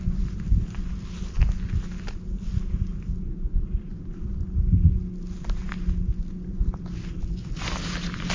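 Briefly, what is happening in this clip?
Steady low electric hum of a bow-mounted trolling motor.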